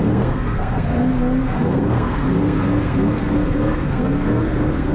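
A 2005–2010 Ford Mustang GT's 4.6-litre three-valve V8, heard from inside the cabin, revving up and down repeatedly while the car is drifted on wet pavement, its pitch climbing and dropping about once a second.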